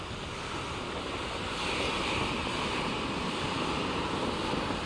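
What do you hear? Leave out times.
Ocean surf breaking and washing around jetty rocks.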